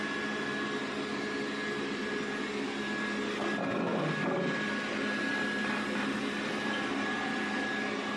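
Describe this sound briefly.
Xiaomi S10+ robot vacuum running steadily: an even fan and motor hum with a thin high whine.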